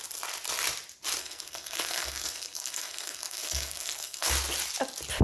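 Clear plastic wrapping crinkling and rustling as a rolled diamond painting canvas is handled and its wrapper pulled at, with a louder rustle about four and a half seconds in and a sharp knock near the end.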